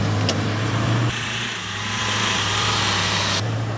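Land Rover Defender's engine running under load as the truck climbs a steep dirt slope, a steady low hum. From about a second in until near the end, a steady hiss sits over it.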